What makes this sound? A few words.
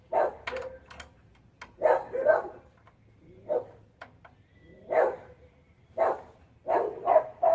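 dog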